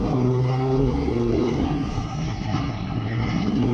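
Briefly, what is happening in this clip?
Semi truck's diesel engine driving under way, its note rising and falling in steps through gear changes.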